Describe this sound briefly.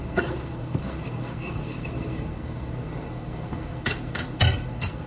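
Wire balloon whisk stirring flour and sugar in a glass mixing bowl, its wires scraping and clinking faintly against the glass.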